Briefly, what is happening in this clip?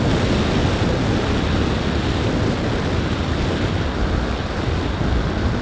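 Steady wind rush and buffeting on the onboard camera's microphone, mixed with the hum of the Skywalker X-8 flying wing's electric motor and pusher propeller in cruising flight.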